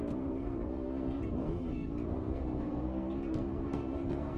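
Yamaha dirt bike engine running while riding, its pitch rising and falling with the throttle, dipping briefly about one and a half seconds in before picking back up.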